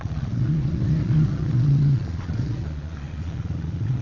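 Engine running with a rapid low throb that grows louder for about a second and a half, starting about half a second in.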